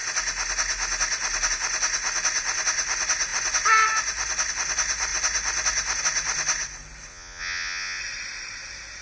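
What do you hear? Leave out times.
Sound decoder of a TRIX H0 Bavarian Gt 2x4/4 Mallet steam locomotive model playing steam-engine sounds through its small speaker, with rhythmic chuffing throughout.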